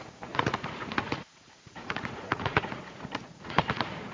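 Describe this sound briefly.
Several basketballs bouncing on a hardwood gym floor during dribbling drills: a rapid, irregular patter of thuds, broken by a few short gaps.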